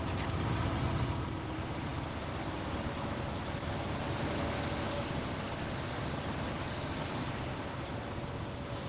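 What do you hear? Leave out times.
Heavy engines of self-propelled modular trailer power packs running steadily.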